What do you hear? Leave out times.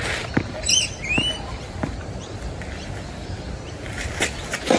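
A tennis serve on a clay court: a few light ball bounces and shoe scuffs on the clay.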